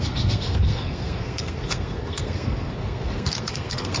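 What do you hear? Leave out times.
Light clicks and taps of metal dagger fittings being handled and slid together, over a low rumble.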